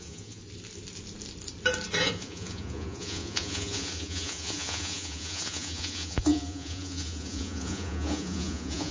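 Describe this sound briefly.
Dried red chillies sizzling softly as they are tipped into a hot iron kadai and fried.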